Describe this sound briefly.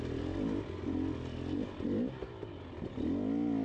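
KTM 300 XC two-stroke dirt bike engine being ridden through technical terrain, its revs rising and falling over and over in short bursts of throttle, with brief let-offs now and then.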